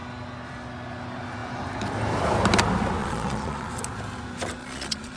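A passing vehicle whose noise swells to a peak about two and a half seconds in and then fades, over a steady low hum, with a few sharp clicks.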